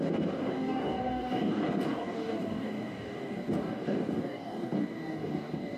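Inside a Tokyo Metro 02 series car with PMSM VVVF drive braking into a station. The motor whine falls in pitch as the train slows, over a steady high electrical tone. A few clunks come from the wheels, and the sound grows quieter toward the end.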